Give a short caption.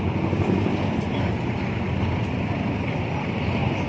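Street traffic.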